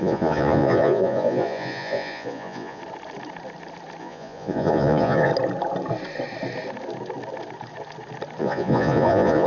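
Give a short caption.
Scuba diver breathing through a regulator, heard underwater.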